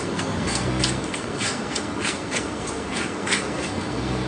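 Boya BY-M1 lavalier mic's battery adapter being twisted shut by hand, with faint, irregular clicking scrapes from its threaded cap, about two to three a second.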